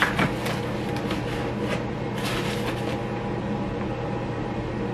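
Cardboard box and white packing material rustling and scraping as they are handled during unpacking, over a steady low hum.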